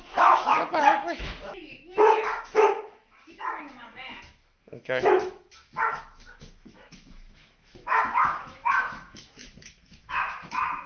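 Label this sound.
dog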